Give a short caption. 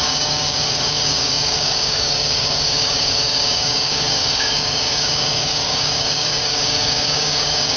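XAircraft X650 multirotor's electric motors and propellers buzzing steadily as it hovers, a high whine over a lower hum.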